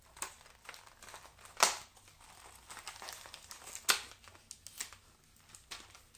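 Clear plastic packaging crinkling and rustling as it is handled and opened, with a sharp plastic snap at about two seconds in and another at about four seconds in, plus a few smaller clicks.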